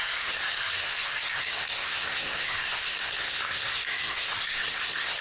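Ice rattling hard inside a stainless steel cocktail shaker shaken continuously, a dense, steady rattle that stops at the end.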